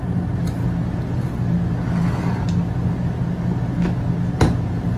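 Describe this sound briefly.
A Pringles potato crisp crunching as it is chewed, over a steady low hum.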